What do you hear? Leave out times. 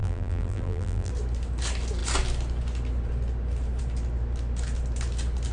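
Packaging of sports-card boxes and packs being handled.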